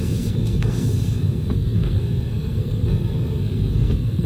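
Low, steady engine and driving rumble heard from inside a car as it rolls slowly across a car ferry's deck toward the ramp, with a few faint clicks.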